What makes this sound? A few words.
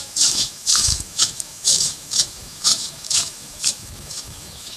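jogger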